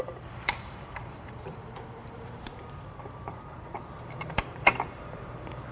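Light metallic clicks and clinks of rear drum-brake shoes, springs and hardware being fitted onto the backing plate by hand: a dozen or so scattered sharp clicks, the loudest near the start and a pair just before the end.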